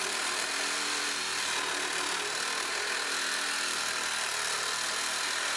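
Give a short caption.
Reciprocating saw cutting through the bottom of a timber door jamb flush with the floor. The cut starts quieter.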